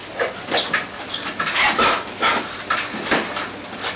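A telephone being dialed: a run of short separate sounds, about two or three a second.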